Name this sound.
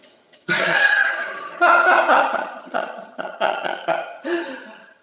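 laughter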